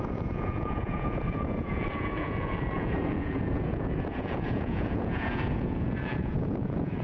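Jet engines of an Airbus A320neo-family airliner at takeoff power as it climbs out. A steady, loud roar carries a thin whine that slowly falls in pitch as the aircraft passes.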